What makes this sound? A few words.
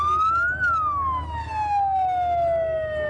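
siren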